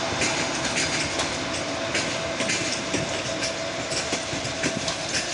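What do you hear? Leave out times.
ChS4 electric locomotive and its passenger coaches rolling past, wheels clacking over rail joints over a continuous rumble.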